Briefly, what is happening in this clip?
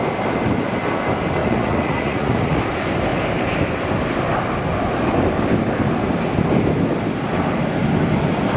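Jet engine noise from an Airbus A320 airliner at takeoff power during its takeoff roll and climb-out.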